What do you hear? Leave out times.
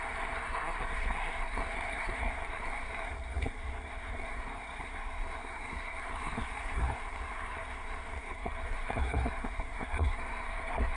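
Wind rushing over a handlebar-mounted action camera on a moving road bike, with a steady rumble from the tyres on pavement.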